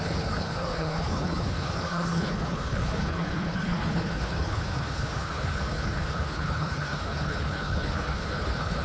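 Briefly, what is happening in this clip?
Vivitar 360 Sky Eye View drone's motors and propellers in flight, heard close up through the GoPro mounted beneath it: a steady buzzing whine whose pitch drifts a little now and then.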